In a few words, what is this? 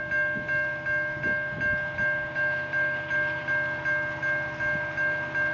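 crossing bell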